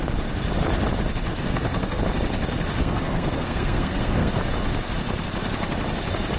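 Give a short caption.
Boeing CH-47 Chinook's tandem rotors and twin turboshaft engines running steadily on the ground during warm-up: a heavy, even rotor rumble with a high steady turbine whine above it.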